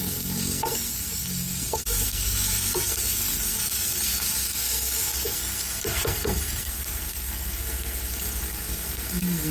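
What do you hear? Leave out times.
Sliced red onion and ginger sautéing in a pot with a steady sizzle, while a wooden spatula stirs them, knocking against the pot now and then.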